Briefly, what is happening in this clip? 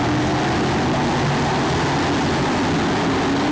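A field of oval-track stock cars racing past at full throttle, several engines at once, loud and steady, with engine notes rising and falling as the cars pass.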